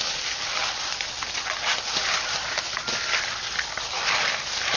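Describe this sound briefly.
Gloved hands mixing raw shell-on shrimp with sauces and seasonings in a metal bowl.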